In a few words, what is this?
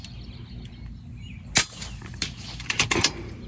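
air rifle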